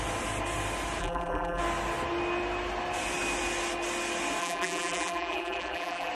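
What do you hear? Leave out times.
QT5 HVLP spray turbine running with a steady whine.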